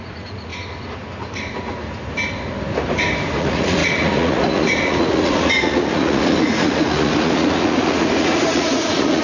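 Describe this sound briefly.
Amtrak passenger train of bilevel Superliner cars rolling past close by. Its wheels click over the rail joints, with squeals that come and go and slide in pitch.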